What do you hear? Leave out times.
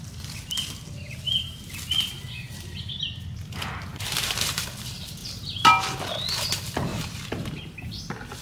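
Weeds and leafy plants rustling as they are pulled up by hand, in irregular bursts, with small birds chirping throughout.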